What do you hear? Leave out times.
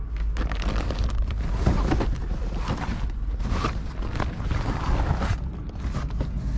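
Tie-down chains and binders being handled while chaining down a load: irregular metal clanks and rattles.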